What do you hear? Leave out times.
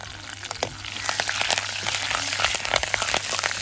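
Hot oil sizzling and crackling in a clay pot as curry leaves and onion fry for a South Indian tempering, with clicks of a steel ladle stirring.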